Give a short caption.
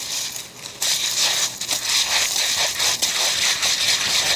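Dog digging in gravel and sand, its paws scraping and crunching through the pebbles in spurts.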